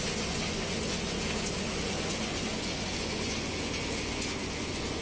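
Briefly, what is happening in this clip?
Multicrop thresher running steadily under load while threshing groundnuts: a continuous mechanical drone with a low hum and a few faint ticks.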